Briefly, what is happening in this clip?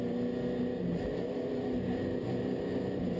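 Limited Late Model race car's V8 engine heard from inside the cockpit, running hard at racing speed with a steady high note.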